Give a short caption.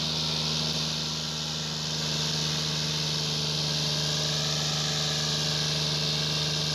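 John Deere 5039D tractor's three-cylinder diesel engine running steadily under heavy load while it drags a tillage implement through dry soil. There is a constant hiss over the engine note.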